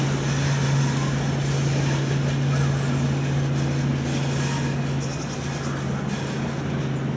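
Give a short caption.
Passenger train coaches rolling past on the rails, the wheel noise thinning out as the train draws away.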